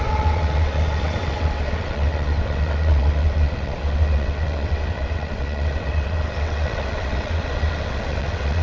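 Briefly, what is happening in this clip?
CN Rail freight train of covered hopper cars rolling steadily across a bridge, a continuous low rumble of wheels on rail over the rush of river rapids.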